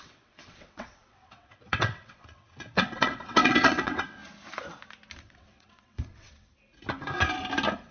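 Kitchen dishes and utensils clattering and clinking as they are moved about, in two bursts: one about two seconds in, another near the end.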